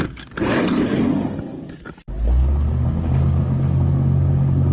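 A brief clatter and rustle of handling, then, about two seconds in, a pontoon boat's motor running at a steady speed with a low, even hum.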